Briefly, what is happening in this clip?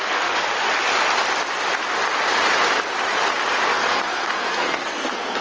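Congregation applauding.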